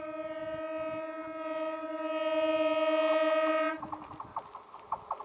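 Electric train's horn held on one long steady note, growing louder, then cutting off sharply about four seconds in. The clicking and clatter of wheels over rail joints follows.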